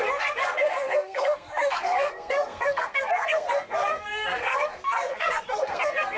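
Several young dogs yipping, barking and whining over one another, excited at another dog close by; one whine rises in pitch about halfway through.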